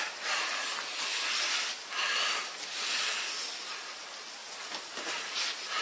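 Lace being drawn through a corset's metal grommets while the corset's fabric is shifted and smoothed by hand: soft rustling and scraping in several stretches with a few small clicks, quieter for a second or so in the middle.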